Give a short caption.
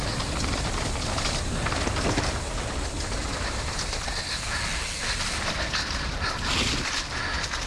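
Mountain bike descending a dirt trail at speed: heavy wind buffeting on the microphone over the rumble of knobby tyres on dirt and leaves, with frequent short knocks and rattles as the bike hits bumps.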